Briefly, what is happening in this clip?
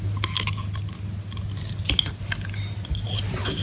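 Scissors snipping and clicking on a plastic drinking straw, with the straw handled between cuts. The snips are sharp and irregular.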